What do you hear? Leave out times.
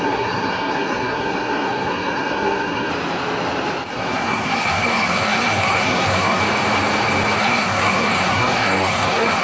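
Steady industrial machinery noise with a constant hum and a thin high whine.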